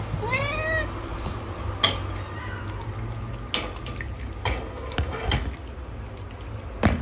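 A cat meows once, a single call that rises and falls. It is followed by scattered light clicks and taps as the cat eats dry food from a bowl, over a low steady hum.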